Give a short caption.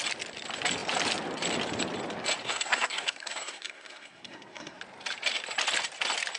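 Electric mountain bike riding down a dirt forest trail: tyres crunching over dirt and rocks, with a constant clatter of chain and frame rattling.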